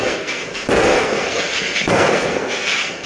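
Aerial fireworks bursting: three loud bangs about a second and a quarter apart, each fading away over about a second.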